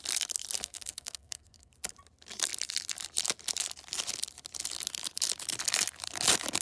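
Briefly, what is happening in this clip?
Foil hockey-card pack wrappers being torn open and crinkled by hand.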